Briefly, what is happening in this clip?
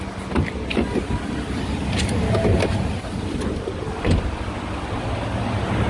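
A 2017 Ford F-150 pickup's engine idling steadily.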